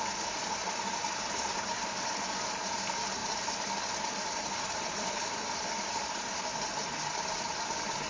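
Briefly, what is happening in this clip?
Whirlpool AWG 371 front-loading washing machine in its rinse cycle: the drum motor hums steadily.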